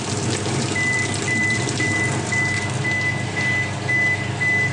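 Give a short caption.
Top-load washing machine's control panel giving single short beeps as buttons are pressed.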